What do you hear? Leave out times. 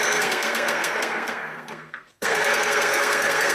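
Milling machine side-cutting a metal block with a spinning end mill.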